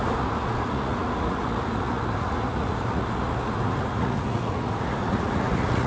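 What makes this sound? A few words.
motorcycle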